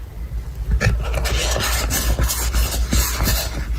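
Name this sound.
trading cards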